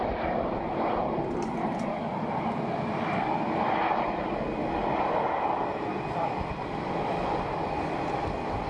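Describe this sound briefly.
Airliner engines running, a loud, fairly steady rush of noise with shifting swells.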